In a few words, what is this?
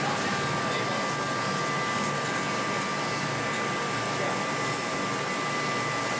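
machine hum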